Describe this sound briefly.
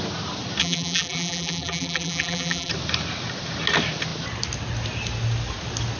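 Sharp plastic clicks of a CPU cooler's push-pin fasteners being pressed into the motherboard's mounting holes.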